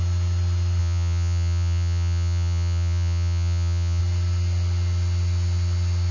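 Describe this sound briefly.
Steady low electrical hum from the electromagnet coils that levitate a small cube magnet between them.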